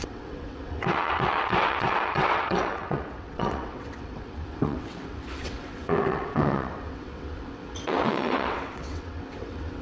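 Hammer blows on a block of plastic driving a partly loosened cylinder sleeve up out of an Oliver 1600 tractor engine block. A quick run of about four blows a second comes first, then single blows and two longer, harsher sounds in the second half.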